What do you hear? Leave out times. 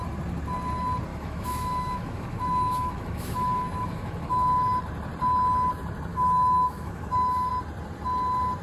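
Front-end loader garbage truck backing up.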